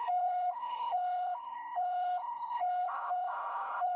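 The fire truck's two-tone emergency siren switches on and sounds a high–low alternating wail, changing pitch about every half second. Twice in the second half a lower buzzing tone sounds along with it.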